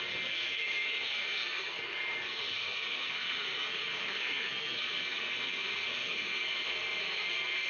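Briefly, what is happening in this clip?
Handheld electric air blower running steadily with a high-pitched motor whine, blowing dust off a tractor engine.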